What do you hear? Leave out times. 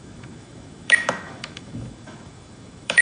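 Spektrum DX9 radio transmitter beeping as its menu controls are pressed.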